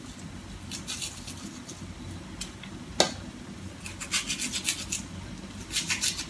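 Kitchen knife slicing and splitting a fibrous torch ginger bud (bunga kantan), in several short clusters of crisp cutting and scraping, with one sharper click about three seconds in. A steady low hum runs underneath.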